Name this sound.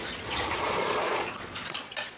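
slurping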